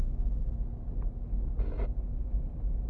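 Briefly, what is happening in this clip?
Car driving slowly along a rough road, heard from inside the cabin as a steady low engine and road rumble with a faint steady hum.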